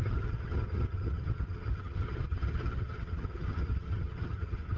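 Helicopter hovering, heard from its open cabin door: steady rotor and engine noise, a heavy low rumble with a constant whine above it.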